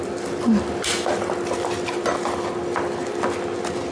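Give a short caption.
Scattered light clicks and knocks of a metal cake pan being handled as a steamed cake is eased out of it, about four sharper ones, over a steady faint hum.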